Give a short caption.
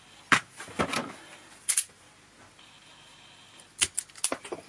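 Scattered clicks, taps and light metallic rattles of small parts being handled: the green blower resistor being fitted into the black-lacquered sheet-metal blower housing.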